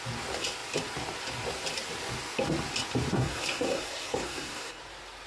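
Wooden spatula stirring mixed vegetables frying in oil in a large granite-coated pot: a steady sizzle with irregular scrapes and knocks of the spatula against the pan. About five seconds in the sound drops to a quieter, steady hiss.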